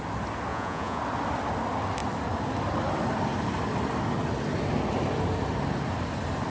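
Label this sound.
vehicle engine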